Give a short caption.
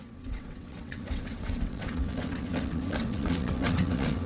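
Seasoned raw potato fries tossed in a plastic colander, with a rapid, irregular patter of small clicks and rattles. Under it runs a steady low machine hum that slowly gets louder.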